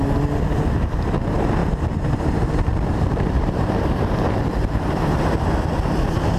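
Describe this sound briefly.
Heavy wind and road rush from a vehicle moving at speed, with an engine note that climbs slowly and steadily in pitch as it accelerates.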